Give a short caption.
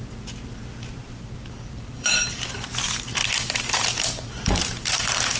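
Parchment paper lining a baking pan crinkling and rustling in repeated bursts as it is handled and straightened. The crinkling starts with a sharp knock.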